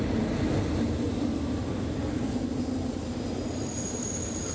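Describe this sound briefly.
State Railway of Thailand passenger train rolling along a station platform.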